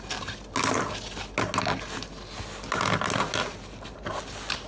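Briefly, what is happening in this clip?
Hands rummaging through a zippered pencil case, its pens and small items rustling and knocking together in several sudden bursts.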